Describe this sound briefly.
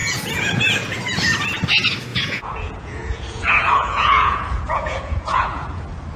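Distant yelling from a group of people outdoors, coming in several short, broken bursts.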